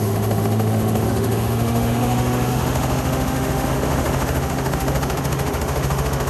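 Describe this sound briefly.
Robinson piston-engine helicopters running at close range: a steady rotor chop over an engine drone, from one helicopter turning on the pad while another comes in to hover and land.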